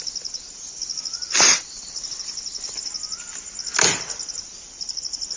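Two sharp chopping strikes about two and a half seconds apart, a blade cutting into branches, over insects chirping in quick, even pulses.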